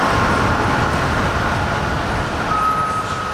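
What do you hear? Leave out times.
A towed train of rail cars rolling past on street-level track with a steady loud rumble.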